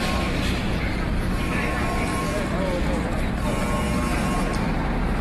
中正區幸福里, Taipei City - Sit still
Student activism, Walking through the site in protest, People and students occupied the Legislative Yuan